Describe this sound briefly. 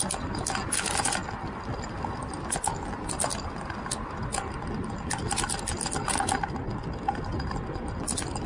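Steady low road and wind rumble while riding along an asphalt road, with irregular light clicks and rattles that come in clusters several times.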